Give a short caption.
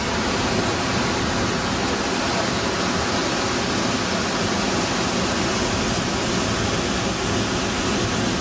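Waterfall rushing through a narrow rock gorge: a steady, loud rush of white water pouring and churning among the rocks.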